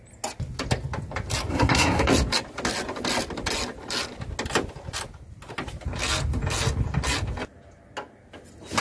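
Hand socket ratchet clicking in quick runs as the radiator support bar bolts are run in loosely; the clicking stops about seven and a half seconds in, and one sharp click follows near the end.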